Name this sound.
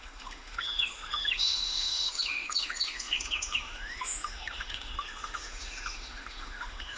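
birdsong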